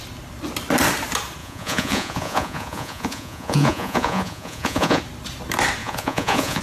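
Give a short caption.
Bubble wrap and plastic packaging crinkling and rustling as a box is unwrapped by hand.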